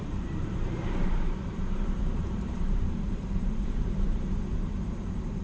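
Steady low rumble of a car's engine and tyres on the road, heard from inside the moving car, with a single sharp click near the end.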